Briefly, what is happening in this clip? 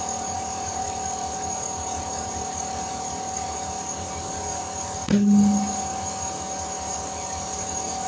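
Tire being inflated through a clip-on air chuck on the valve stem, with a steady, even hum from the compressed-air supply.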